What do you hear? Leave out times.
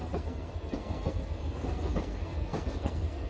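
Electric O scale model freight train, a diesel locomotive pulling a long line of plastic boxcars, rolling along plastic track with a steady rumble and wheel clatter.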